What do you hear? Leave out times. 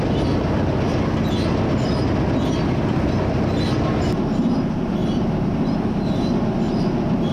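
Farm harvest machinery running steadily: an engine hum with a continual clatter and rattle of working parts, its sound shifting abruptly several times.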